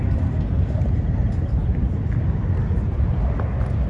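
Wind rumbling on the microphone outdoors, an uneven low buffeting, with faint voices of people chatting in the background.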